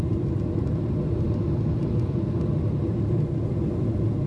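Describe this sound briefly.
Cabin noise from a Boeing 737-900's CFM56-7B turbofan engines at takeoff thrust: a loud, steady, deep rumble as the airliner lifts off and climbs.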